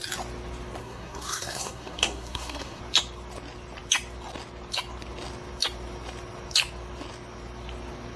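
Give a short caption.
Crunching and chewing of a dried, salt-seasoned tarantula.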